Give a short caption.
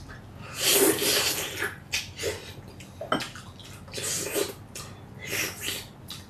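Close-miked eating.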